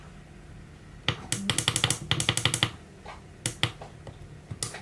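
Buttons on a Launch BST-460 handheld battery tester being pressed, stepping its rated-amps setting down. A quick run of about a dozen clicks comes a second in, then a few single clicks.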